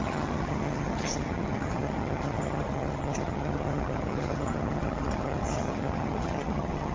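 Shallow rocky river rapids rushing, a steady, even wash of water noise.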